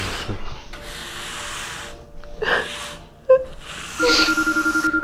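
A hand brush sweeping scattered cheese puffs off a wooden floor, then a woman's shaky, whimpering breath. About four seconds in, a phone starts ringing with a steady pulsing tone.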